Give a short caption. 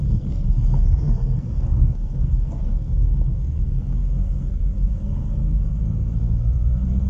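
Car engine running and road rumble heard from inside the cabin while driving slowly.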